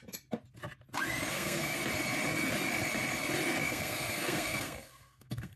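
Electric hand mixer switched on about half a second in, running steadily with a whine while its beaters churn chocolate cake batter in a glass bowl, then winding down near the end. A few light knocks come just before it starts and again as it stops.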